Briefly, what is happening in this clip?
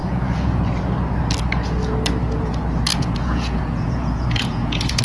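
Hazel fibres crackling as a thin weaver is split and peeled off a hazel pole by hand: scattered short sharp snaps.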